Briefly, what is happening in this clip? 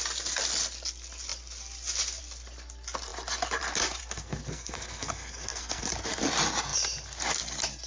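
Foil trading-card packs and plastic wrapping being handled: bursts of crinkling and rustling with sharp clicks and taps as the packs are shuffled and set down, over a steady low hum.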